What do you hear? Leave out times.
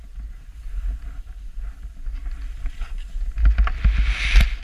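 Skis hissing through deep powder snow in repeated surges, one with each turn, over a constant low wind rumble on a helmet-mounted camera's microphone.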